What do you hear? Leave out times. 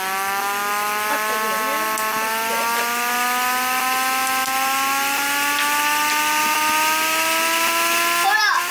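Simulated tsurikake (nose-suspended traction motor) sound of a KuMoHa 40 electric car, played by an MP3 sound DCC decoder through a small speaker.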